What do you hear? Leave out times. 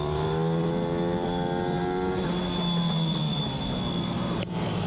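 Pit bike's small single-cylinder engine at racing speed, heard from on board the bike, its revs climbing and dropping back again and again as it accelerates and slows on the track.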